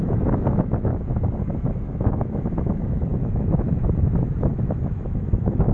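Wind buffeting the phone's microphone while riding a scooter along a road: a loud, steady low rumble with constant flutter.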